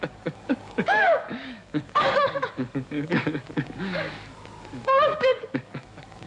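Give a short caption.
A series of about six short, high-pitched vocal cries, each rising and falling in pitch.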